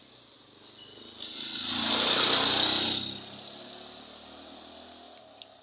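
A motorcycle passing close by: its engine and tyre noise build, peak about halfway through, then drop off and fade as it pulls away.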